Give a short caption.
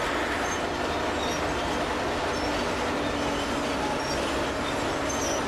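Caterpillar D7F crawler bulldozer travelling: its diesel engine running steadily under the continuous clatter of its steel tracks, with small high squeaks from the track running gear.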